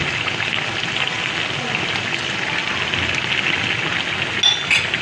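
Chicken pieces and fish sauce sizzling in a hot wok, a steady crackling hiss. Two sharp metal clinks near the end.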